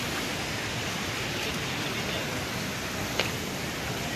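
Steady rushing noise, with one short knock about three and a half seconds in.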